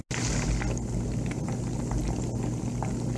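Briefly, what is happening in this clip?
Batter-coated chicken pieces deep-frying in hot oil on their first fry: a steady bubbling sizzle with scattered small crackles over a low steady hum.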